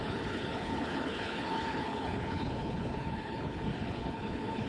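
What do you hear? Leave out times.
An engine running steadily: an unchanging whine over a low rumble, holding the same pitch and level throughout.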